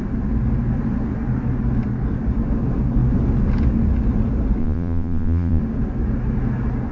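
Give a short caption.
Car driving at about 55–60 km/h, heard from inside the cabin through a dash cam: a steady low rumble of engine and road noise.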